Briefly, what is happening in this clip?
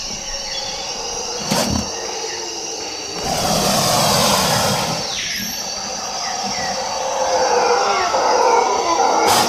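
Composed rainforest soundscape.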